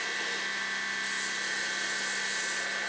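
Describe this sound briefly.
Electric bench belt grinder running with a steady high whine over a motor hum. The knife's micarta-style handle is being sanded on the belt, with rougher hissing stretches each time it is pressed against the belt.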